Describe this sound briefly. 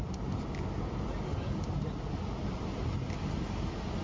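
Steady low noise inside a car cabin: the car running with rain on the windshield and the wipers sweeping.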